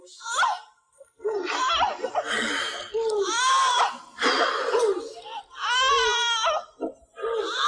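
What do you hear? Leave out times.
A woman screaming and wailing in labour pains, in a series of long cries, some with a shaking pitch, broken by short pauses.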